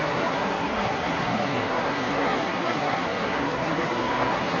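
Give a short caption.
Steady running noise of a 500 series Shinkansen at speed, heard from inside the driver's cab.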